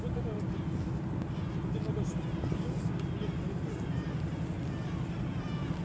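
City ambience heard from high above: a steady low hum of distant traffic, with indistinct voices of people close by.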